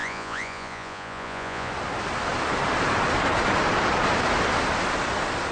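Sea surf washing onto a beach: the rush of a wave swells to a peak about four seconds in, then eases off. Three quick rising-and-falling calls sound right at the start.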